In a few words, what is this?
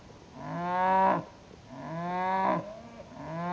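cow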